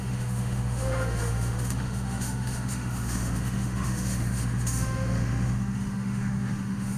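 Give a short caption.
Diesel engine of heavy earthmoving equipment running steadily at a constant speed.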